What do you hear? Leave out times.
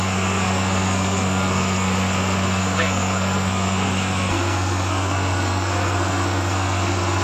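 Fishing boat's engine running at a steady speed, a constant low drone.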